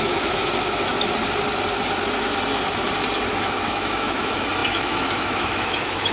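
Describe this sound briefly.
Komatsu PC71 hydraulic excavator's diesel engine running steadily under load while the machine pushes and levels soil with its dozer blade and bucket, with a few faint knocks from the working gear.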